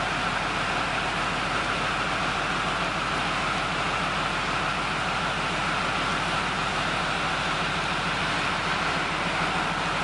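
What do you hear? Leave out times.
Leopard 2A4 tank's MTU MB 873 twin-turbo V12 diesel running at a steady idle, just after starting, with an even low drone.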